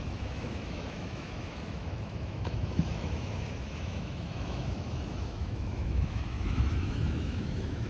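Lake Erie waves washing in steadily, with wind buffeting the microphone in low rumbling gusts. A short knock comes about three seconds in.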